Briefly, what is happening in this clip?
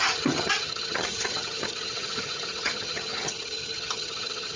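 Scattered light clicks and taps of craft items and scissors being handled on a tabletop.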